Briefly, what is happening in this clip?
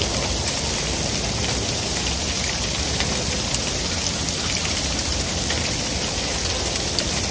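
Freezing rain falling steadily, many fine ticks of drops striking hard surfaces, with a low steady rumble underneath.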